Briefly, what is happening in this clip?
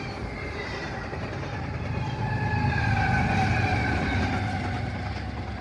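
Double-stack container freight train rolling past on the rails, wheels clattering with intermittent high squealing tones.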